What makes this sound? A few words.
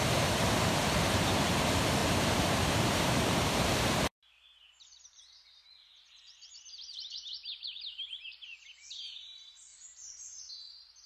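waterfall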